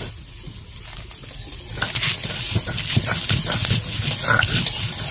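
Stone roller rubbed back and forth on a ridged stone grinding slab (shil-nora), dry-grinding roasted whole spices into powder with a rough, grating scrape; the strokes grow louder about one and a half seconds in.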